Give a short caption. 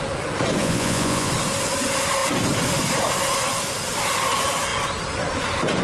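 Sawmill machinery running with a steady hiss, broken by about five sharp knocks and clunks as a large log is shifted into position on the saw carriage.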